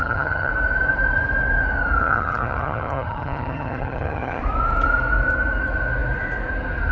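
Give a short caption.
Road traffic rumbling.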